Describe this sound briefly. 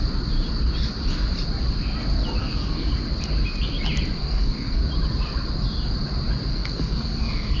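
Rural outdoor ambience: a steady high-pitched insect drone with scattered small bird chirps and twitters over a low background rumble.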